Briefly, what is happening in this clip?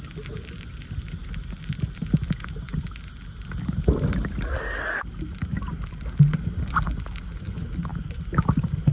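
Underwater water noise heard through a submerged microphone while snorkelling.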